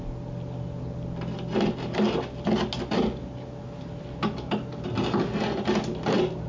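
Utility knife blade scoring and scraping along a cut line in cement backer board (USG Durock) in short strokes. A few strokes come about two seconds in, then a quicker run of them from about four and a half seconds on.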